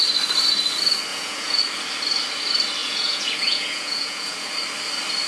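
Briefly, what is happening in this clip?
Insect chirping in a steady run of short, high-pitched pulses at an even rate, faint against quiet open-air background noise.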